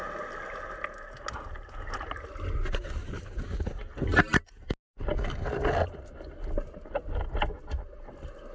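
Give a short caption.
Underwater sound picked up by a diver's action camera: a steady low rumble of moving water with a droning hum, broken by scattered clicks and knocks.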